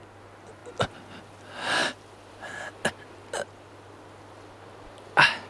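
A man in pain breathing hard and letting out a few short gasps and grunts, the loudest about five and a half seconds in.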